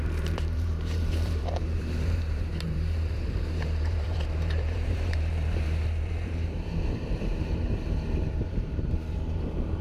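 A small fishing boat's motor running steadily at cruising speed, a low even drone over the rush of the wake and wind on the microphone. The engine drone fades into the water and wind noise near the end.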